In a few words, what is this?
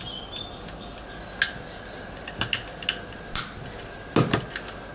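plastic case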